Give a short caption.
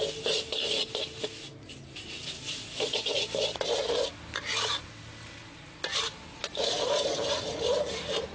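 A metal ladle scraping and stirring a bubbling dark sauce in an aluminium wok. The stirring comes in three bursts, with a few sharp knocks of metal on metal.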